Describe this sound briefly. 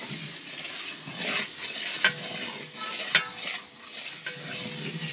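A long-handled ladle stirring and scraping onion-and-chilli masala as it sizzles and fries in oil in a large aluminium cooking pot.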